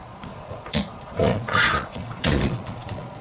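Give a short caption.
Plastic K'nex rods and connectors clicking and rattling as an assembled model is handled and turned over on a wooden table, with irregular light taps and knocks.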